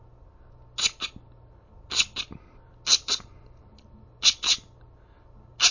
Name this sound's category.
Sound effects > Other mechanisms, engines, machines